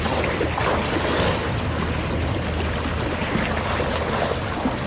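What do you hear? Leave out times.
Fast, shallow stream rushing steadily, with rubber boots sloshing through the water as someone wades.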